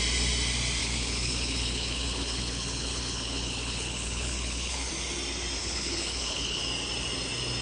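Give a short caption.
CNC oscillating-knife cutting machine working through a sheet of leather: a steady low machine hum under a higher whine that rises and falls smoothly in pitch as the cutting head moves.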